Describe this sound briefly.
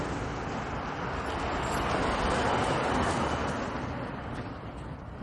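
Police car driving slowly past, its engine and tyres a steady rush that swells and fades.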